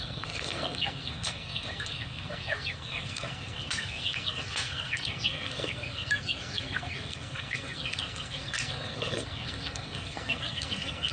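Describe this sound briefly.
Chickens clucking, with many short, high, falling chirps scattered throughout.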